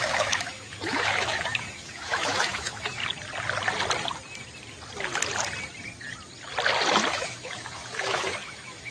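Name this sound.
wading water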